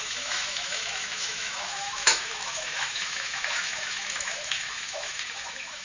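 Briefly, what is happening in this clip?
Food sizzling and crackling as it fries in oil in a wok, with a few sharp clicks.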